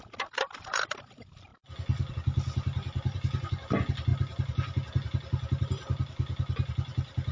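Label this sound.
angle grinder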